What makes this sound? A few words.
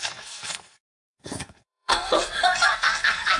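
laughter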